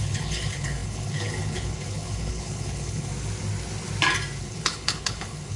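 A metal spoon stirring and scraping chicken curry in a metal pan on a gas stove, over a steady low hum. About three and a half seconds in there is a loud scrape, followed by a few quick sharp taps of the spoon against the pan.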